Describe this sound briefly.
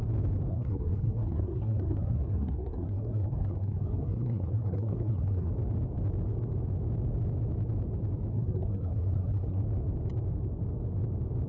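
Steady, loud low rumble of a car's engine idling while it waits at a red light.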